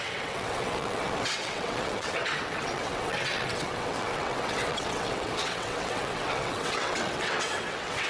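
Slow-rolling narrow-gauge coal tipper wagons, with scattered sharp metallic clinks and knocks over a steady industrial din and a faint hum. The loudest knock comes right at the start.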